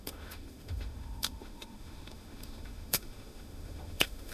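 Close-miked handling noise: a few sharp clicks and taps, about three in all, over a low rumble that sets in about a second in.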